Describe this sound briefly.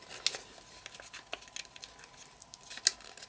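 Sheet of origami paper being creased and folded by fingers: soft, scattered crinkles and small clicks as the paper is pinched and flattened into place.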